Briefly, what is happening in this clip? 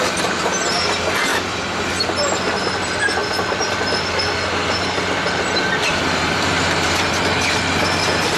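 Heavy diesel machinery running steadily, a low engine drone with a faint high whine over it, while the mobile crane holds the lifted excavator.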